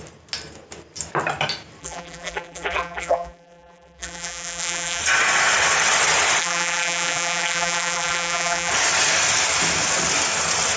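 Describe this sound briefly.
A few light clinks and knocks of a steel bowl and spoon.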